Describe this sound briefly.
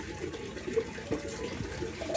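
Rohu fish curry bubbling and hissing in a covered iron kadai over a wood fire.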